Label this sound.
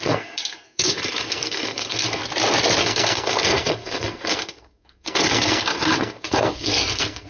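plastic bag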